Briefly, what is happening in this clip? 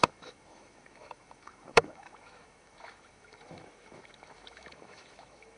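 Water splashing and sloshing as a large tench is drawn into a landing net and the net is lifted out of the pond, dripping, with a few sharp knocks from the net and rod being handled.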